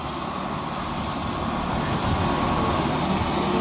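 Kubota engine of a homemade crawler-track rotary tiller running steadily as the machine moves through a wet rice paddy.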